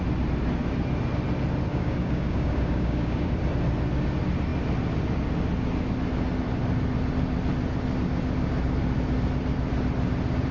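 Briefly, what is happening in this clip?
Steady drone of a ship's engine-room machinery.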